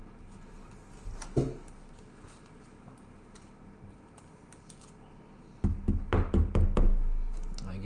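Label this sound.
table knock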